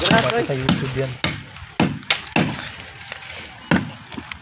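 Machete blade chopping into the base of a standing tree trunk: sharp wooden thwacks about every half second, a pause of over a second, then a couple more strikes near the end.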